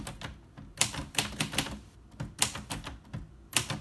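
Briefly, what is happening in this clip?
A 1947 Royal Quiet De Luxe manual typewriter being typed on: rapid runs of keystrokes broken by short pauses.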